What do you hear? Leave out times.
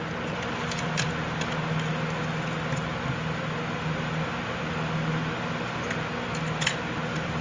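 A few sharp plastic clicks and rattles from handling a PSP's UMD disc and drive door.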